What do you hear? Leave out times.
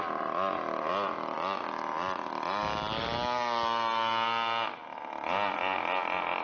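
Two-stroke lawn-mower engine of a radio-controlled Thai long-tail boat running at high revs, its pitch rising and falling again and again as it is revved up and backed off.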